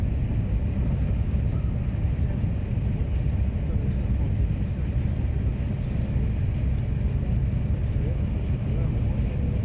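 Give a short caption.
Steady low rumble of a Thalys TGV high-speed train running at speed, heard from inside the passenger car.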